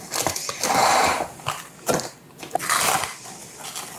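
Crinkling and rustling of a wrap being pulled over a bowl to cover it, in several short bursts, the loudest about a second in and another about three seconds in, with a few small clicks.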